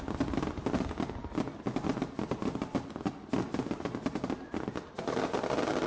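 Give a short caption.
Fireworks display.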